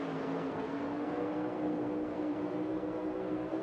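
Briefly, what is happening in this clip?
Twin-engine super modified pulling truck running at full throttle under load as it drags the weight sled down the track, its engine note climbing slightly.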